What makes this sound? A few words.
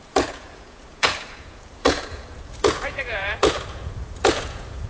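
felling wedge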